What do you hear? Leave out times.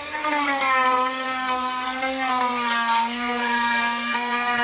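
Electric plunge router running at speed while its bit cuts the edge of a wooden door frame: a steady high motor whine with the hiss of the cut.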